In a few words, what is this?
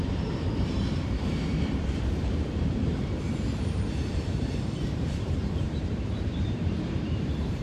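freight train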